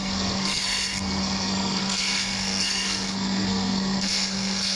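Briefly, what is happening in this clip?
Surface grinder grinding a steel mould ring on its magnetic chuck.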